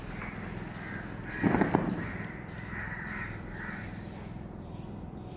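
Crows cawing repeatedly, with one louder, lower burst of sound about one and a half seconds in.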